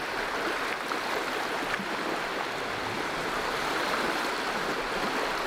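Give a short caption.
Steady rushing wash of water, like small waves breaking continuously along a lakeshore.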